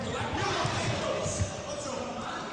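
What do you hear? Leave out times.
Repeated thumps of a ball and running feet on a sports-hall floor, with players' voices calling out, all echoing in the large hall.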